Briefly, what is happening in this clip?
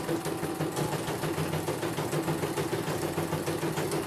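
CNY portable computerized embroidery machine stitching a design.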